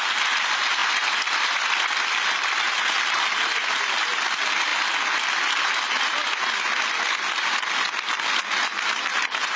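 Large crowd applauding steadily: a dense, even clatter of many hands clapping at once.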